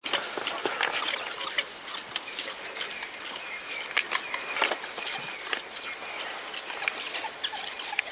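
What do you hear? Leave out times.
African wild dogs splashing through a shallow, muddy waterhole in a chase, with sharp splashes and knocks over a steady high chirping.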